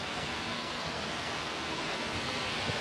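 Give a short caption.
Steady outdoor background noise, an even hiss with no clear source standing out.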